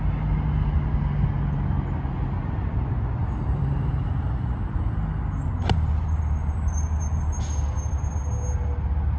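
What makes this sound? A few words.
golf club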